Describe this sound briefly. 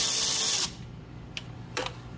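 Light clicks and knocks of hand work under the hood.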